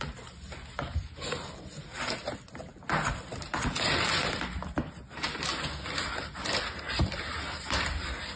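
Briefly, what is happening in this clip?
Kinetic sand in a plastic tray being pressed, patted and scraped by hand and with small plastic molds: irregular soft crunching and scraping.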